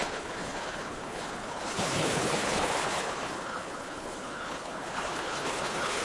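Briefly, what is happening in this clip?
Ocean surf.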